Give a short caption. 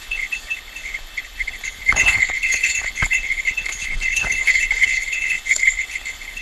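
A steady, high-pitched chorus of small animals calling in rapid short pulses.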